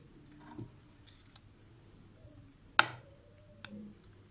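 A few faint clicks, then one sharp knock about three seconds in and a lighter one just under a second later: kitchenware being handled, a pan, tray or utensil knocking against hard surfaces.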